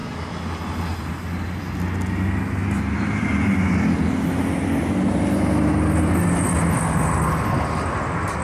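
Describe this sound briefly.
Road traffic: a vehicle passes.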